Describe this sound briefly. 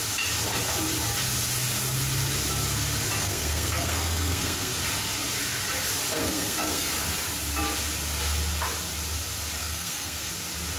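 Food sizzling and frying in a pan on a gas stove, with a steady hiss, while a spoon stirs it and knocks against the pan several times in sharp clicks.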